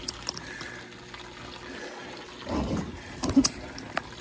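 Thin sheet of water trickling off the end of a Miller table into its catch pan, over the faint steady hum of the table's recirculating pump. A brief rumble and a few knocks come about three seconds in.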